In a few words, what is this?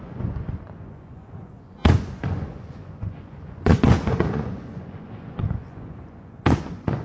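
fireworks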